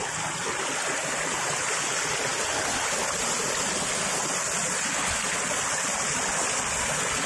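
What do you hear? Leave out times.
Water of a creek waterfall running down rock.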